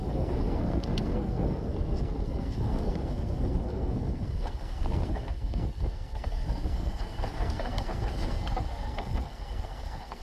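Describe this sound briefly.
Wind buffeting an action camera's microphone as a full-suspension mountain bike descends a gravel trail at speed, with the tyres rolling over loose stones. It is a continuous rushing rumble that fluctuates slightly with the terrain.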